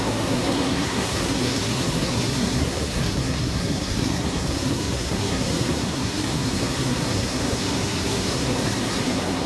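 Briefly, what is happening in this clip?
A 1993 Jeep Grand Cherokee's 4.0-litre inline-six idling steadily, run after a fuel rail connector repair.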